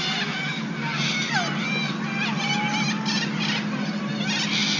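A chorus of birds calling, with many quick chirps and rapid trills and a few whistled notes that slide in pitch.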